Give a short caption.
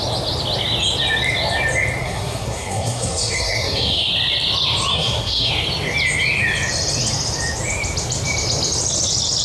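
Several songbirds singing in overlapping chirps and rapid trills, over a steady low background rumble.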